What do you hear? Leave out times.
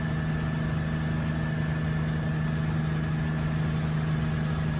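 1962 Hiller UH-12E helicopter in low-level flight, heard from inside the cabin: its Lycoming VO-540 piston engine and rotor run steadily at a constant drone.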